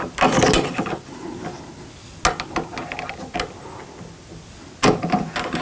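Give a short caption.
Light metallic clicks and rattles of a fluted rifle bolt being handled and slid into the action to check headspace with a go gauge in the chamber, in short clusters with gaps between.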